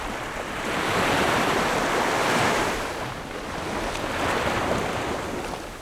芹壁村, Beigan Township - At the beach
Sound of the waves, At the beach
Zoom H6 +Rode NT4
15 October, 12:12